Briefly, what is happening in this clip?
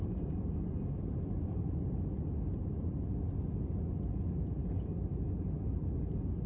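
Jet airliner's engines at take-off power, heard from inside the cabin over the wing: a loud, steady rumble through the take-off roll and lift-off into the climb.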